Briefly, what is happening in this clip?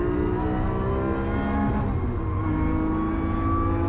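BMW E30's swapped-in S54 3.2-litre straight-six accelerating hard, heard from inside the cabin.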